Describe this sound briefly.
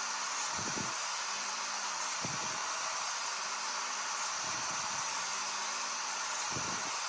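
Miter saw running and cutting wood.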